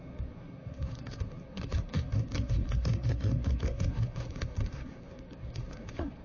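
Kitchen knife sawing through the crisp, caramelised crust of a canelé, a run of rapid crunching crackles for a few seconds, then one sharp click near the end.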